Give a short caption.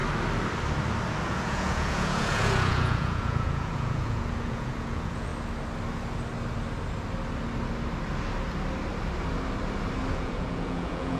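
Street traffic: a steady low rumble of engines, with vehicles passing close by several times.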